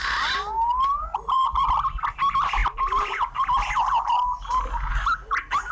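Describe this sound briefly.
Green pigeon (punai) calls played as a hunting lure.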